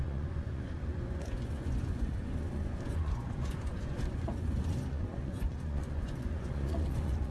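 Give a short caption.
Ford Festiva's four-cylinder engine and road noise heard from inside the cabin, the car pushed at speed through an autocross course. A steady, loud low rumble runs through it, with scattered short clicks and rattles.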